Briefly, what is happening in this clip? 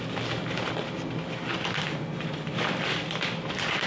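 Thin foam wrapping crinkling and rustling as it is pulled off a portable speaker.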